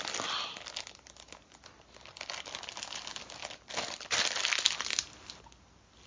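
Slime being squeezed and stretched by hand, crackling and crinkling in several short bursts with brief pauses between them.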